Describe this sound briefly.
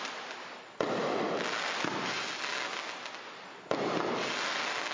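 PyroShine Crackling Mystics 13-shot, 200-gram firework cake firing.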